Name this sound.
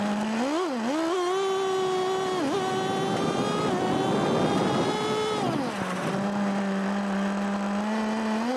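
RC car engine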